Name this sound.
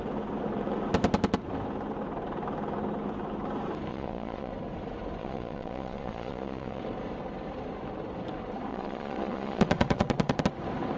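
helicopter cannon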